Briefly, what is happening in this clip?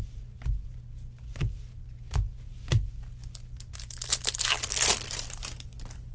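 Foil trading-card pack wrappers being torn open and crinkled by hand, in several bursts of rustling, with light taps and clicks of cards being handled in between.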